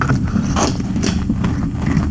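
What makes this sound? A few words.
kittens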